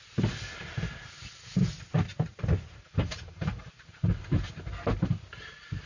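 Irregular soft low thumps, a few a second, with brief rustles: footsteps and the handling of a snapback cap and its packaging in a small room. The thumps stop just before the end.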